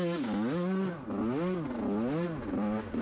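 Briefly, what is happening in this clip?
Dirt bike engine revving up and down again and again as the throttle is worked through mud, with the rattle of the bike over rough ground.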